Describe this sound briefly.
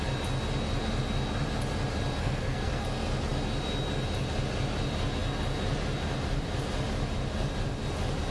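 Canadian National steam locomotive under steam, moving slowly onto and around a turntable: a steady hiss and rumble with a thin, high, constant whine.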